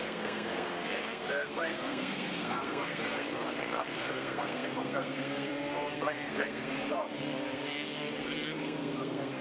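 Several 250cc grasstrack solo racing motorcycles at full race pace, their engines revving up and down in pitch as they slide through the bend and drive out along the straight, several engines overlapping.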